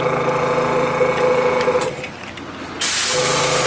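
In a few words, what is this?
airbrush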